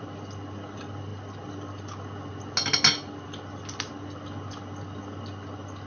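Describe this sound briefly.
A person eating pancit noodles with chopsticks.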